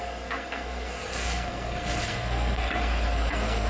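3.5-inch floppy drive clicking irregularly as its read/write head steps from track to track during a ScanDisk surface scan of the disk. About halfway through, a low hum of the running PC comes up under the clicks.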